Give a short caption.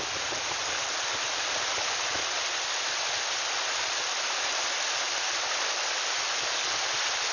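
Floodwater rushing and churning across a flooded road: a steady, loud hiss of fast-moving water.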